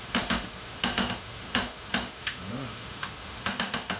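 A cooking utensil stirring chopped pork in a frying pan, knocking and scraping against the pan about a dozen times at an irregular pace over a low sizzle of the meat frying.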